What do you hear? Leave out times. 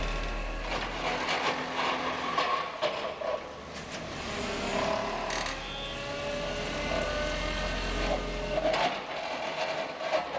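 Excavator-mounted vibratory hammer (vibro sinker) driving a steel sheet pile into the ground: a loud, continuous mechanical drone whose pitch wavers, with the excavator's diesel running underneath and a few sharp metallic knocks.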